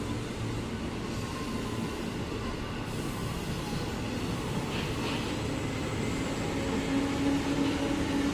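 JR 203 series electric commuter train moving slowly past the platform: steady running noise with a hum that grows stronger and a little louder near the end.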